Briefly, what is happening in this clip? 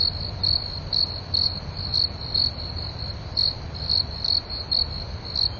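Crickets chirping in a steady, even rhythm, a single high pitch repeating without pause through the night air.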